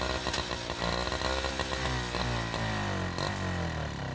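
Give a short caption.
Small engine of a homemade garden-tractor racer revving up and down under load as it pushes through deep mud and water, its pitch rising and falling.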